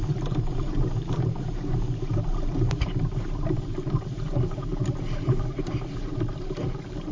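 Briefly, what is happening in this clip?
Fishing kayak moving across calm water: a steady low rumble of water along the hull, with wind on the kayak-mounted camera's microphone.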